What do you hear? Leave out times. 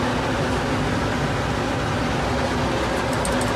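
Steady cockpit noise of a Dornier 328Jet in flight: a rush of air with a steady hum and a few held tones.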